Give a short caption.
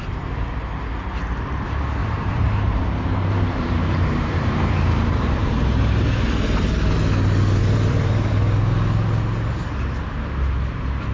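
Road traffic.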